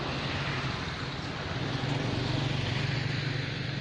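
A motor vehicle's engine running past, a low steady hum that swells to its loudest around the middle and then fades.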